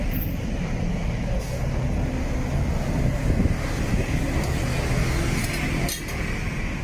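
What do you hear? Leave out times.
Steady rumble of busy street traffic, cars and buses passing close by.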